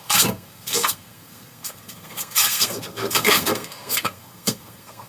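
Makeup blending brush rubbing and swirling in a pressed-powder eyeshadow pan, in several short scratchy strokes with a brief longer bout in the middle and a light tick near the end.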